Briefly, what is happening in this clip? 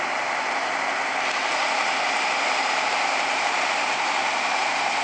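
Bucket truck's engine idling steadily while its boom holds the pole.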